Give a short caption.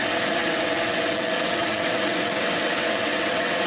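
Tetras ultralight aircraft's engine and propeller running steadily in cruise flight: a constant drone of several steady tones over a rush of air noise.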